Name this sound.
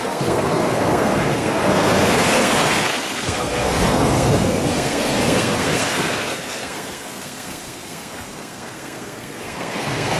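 ocean waves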